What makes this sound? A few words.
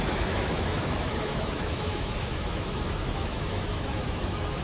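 monorail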